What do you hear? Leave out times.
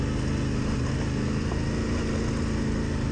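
Yamaha Ténéré 700's parallel-twin engine running as the motorcycle rides a dirt trail.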